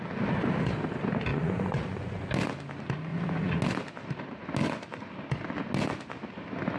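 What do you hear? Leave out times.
Fireworks display: large aerial shells, 3 to 8 inches, launching and bursting in quick succession. Many sharp, loud bangs follow one another.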